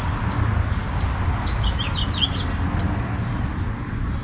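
A bird chirping a quick run of short high notes, about one and a half seconds in, over a steady low outdoor rumble.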